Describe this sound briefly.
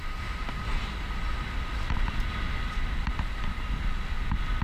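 A bicycle riding along a city street, heard from a camera mounted on the bike: a steady low road rumble with frequent irregular clicks and rattles, and car traffic alongside.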